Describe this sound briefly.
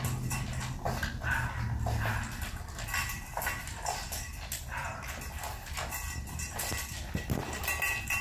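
French bulldog eating fast from a stainless steel bowl: a dense run of irregular clicks and clinks of its mouth and food against the metal bowl.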